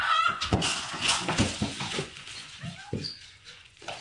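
People scuffling and grappling: a high cry rising in pitch at the start, then a run of short knocks and brief vocal noises that die down towards the end.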